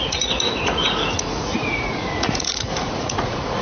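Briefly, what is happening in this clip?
Ratchet wrench clicking in several short, irregular bursts as it turns the bolt of a tine on a hay tedder's rotor arm, with light metal clinks.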